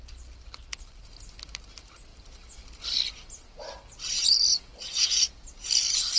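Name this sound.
starling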